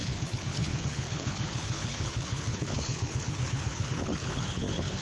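Low, steady engine rumble of road traffic, with motorcycles passing.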